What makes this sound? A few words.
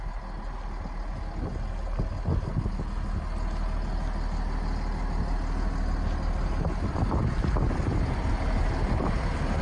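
loader engine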